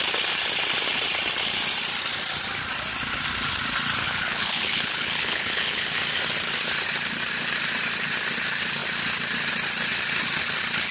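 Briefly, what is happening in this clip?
Homemade electric corn grinder running, cracking dried corn kernels into grits: a steady grinding noise.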